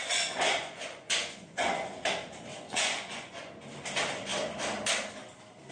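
Irregular sharp metal knocks and clanks, about one or two a second, from work on galvanized steel stud partition framing.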